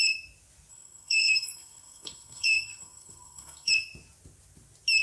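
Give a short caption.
The Arduino math-practice machine's buzzer plays its correct-answer signal. A quick run of about ten short high beeps comes first.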